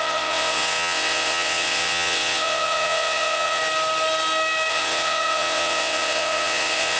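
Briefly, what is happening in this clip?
CNC router spindle running at high speed with its bit cutting a relief pattern into a wooden board: a steady hiss of cutting under a constant hum.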